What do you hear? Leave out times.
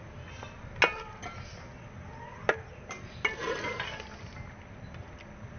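A steel ladle stirs a watery chicken curry in an aluminium pot.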